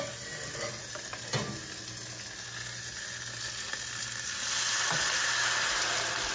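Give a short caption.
A tempering of shallots and dried red chillies sizzling in hot oil in a pan, stirred with a wooden spatula; utensils clack against the pan now and then.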